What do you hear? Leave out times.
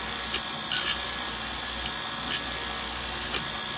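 Dremel Micro cordless rotary tool turning slowly, its small bit drilling a pilot hole through a plastic model flat car's stake pocket: a faint steady whir with a few light scratchy ticks as the bit cuts the plastic. It runs slowly because a fast bit would melt the plastic.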